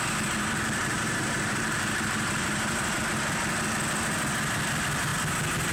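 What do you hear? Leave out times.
Several Ducati superbike engines idling together at a steady pitch, with no revving, in an enclosed room.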